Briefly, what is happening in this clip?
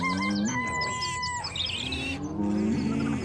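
Savanna soundscape of cattle lowing amid many bird calls and chirps.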